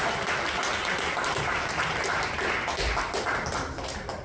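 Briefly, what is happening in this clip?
Audience applauding in a club room, with whoops and shouts from the crowd over the clapping.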